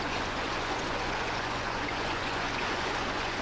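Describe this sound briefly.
Small waves lapping and washing on a stony lakeshore, a steady rushing wash.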